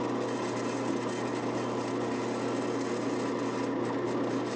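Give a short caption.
Drill press motor running with its bit cutting dry into a clamped metal plate, a steady hum under continuous cutting noise.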